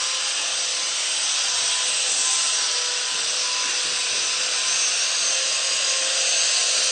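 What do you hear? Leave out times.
Steady hiss with a faint, slightly wavering hum tone beneath it.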